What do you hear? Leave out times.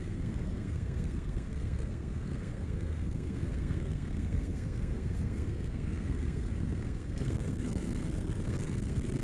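Honda NC700X motorcycle's parallel-twin engine running at a steady cruise, mixed with a low rumble of wind on the microphone.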